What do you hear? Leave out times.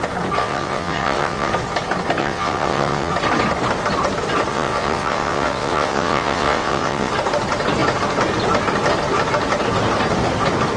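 Watermill machinery running: a steady, dense clatter from the wooden gearing, the millstones and the hopper's shoe at work.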